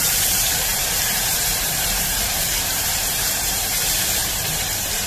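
Chopped onions frying in hot oil in an aluminium pressure cooker, a steady sizzle as they are cooked toward golden.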